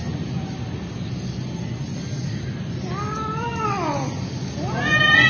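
A cat yowling twice during mating, two drawn-out cries that each rise and fall in pitch. The second cry, near the end, is longer and louder.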